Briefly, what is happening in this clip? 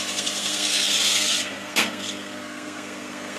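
Homemade firewood saw running steadily: a big circular saw blade driven by a Peugeot diesel engine from a scrap car, cutting through logs.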